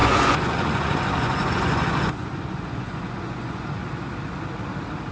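Truck engine idling with a steady low rumble. The sound drops abruptly and thins about one and a half seconds in, then runs on more quietly.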